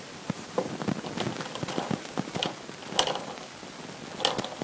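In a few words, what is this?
toy spinner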